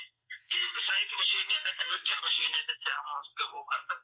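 Speech over a telephone line: a caller's voice, thin and narrow-band, talking in short phrases.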